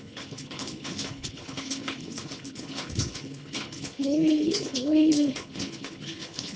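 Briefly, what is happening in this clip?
Water dripping and splashing in small irregular taps in a tiled bathroom.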